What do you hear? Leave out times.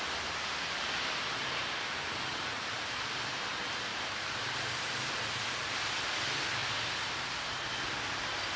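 Steady rain falling on a city street, with the low hum of passing traffic.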